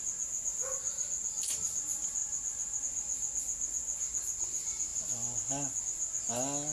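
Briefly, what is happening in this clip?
A cricket chirping in a steady, high, rapidly pulsing trill.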